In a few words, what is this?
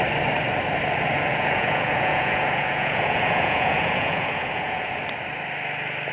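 inflator fan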